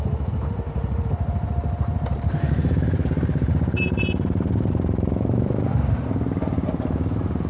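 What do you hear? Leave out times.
Royal Enfield Himalayan's single-cylinder engine idling with a steady low thump.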